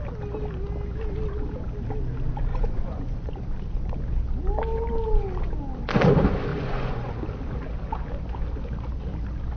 Asker, Norway, on a bridge